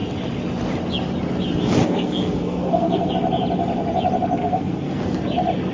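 Birds chirping and trilling in the background over a steady low hum, with one sharp click about two seconds in.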